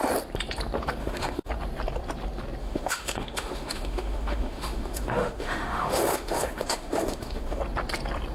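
A person slurping thick rice noodles in spicy soup and chewing them. There are several separate wet slurps, the strongest at the very start and around five and a half seconds in, with smacking mouth clicks between them.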